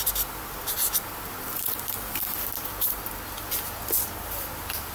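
Felt-tip marker scratching faintly on a plastic NFC card, with a scattering of short, light ticks as the card is handled.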